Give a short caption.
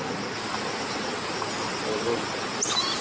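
Short, high-pitched chirps and squeaks in two clusters.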